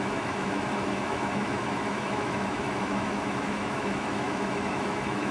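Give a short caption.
Goodman 80% gas furnace running with its burners lit: a steady, unbroken rush of burning gas and fan noise with a faint hum in it. The burners stay lit, with no shutdown.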